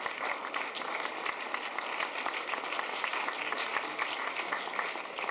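An audience applauding: many hands clapping steadily, dying away at the end.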